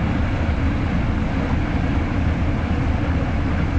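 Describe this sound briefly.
Steady low rumble of a laden inland motor cargo vessel under way, its diesel engine running.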